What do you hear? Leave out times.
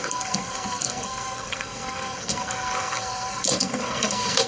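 Toy marble run's motor-driven chain lift whirring steadily with a faint ticking.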